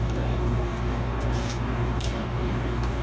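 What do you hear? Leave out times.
Potato chip bag crinkling as a hand reaches in, and chips crunching as they are eaten, over a steady low hum.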